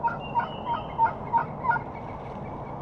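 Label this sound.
turkey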